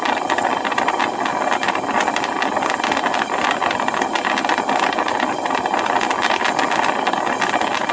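Gas torch flame burning steadily under a wire mesh screen, a continuous even hiss, as it fires vitreous enamel on a copper piece from below.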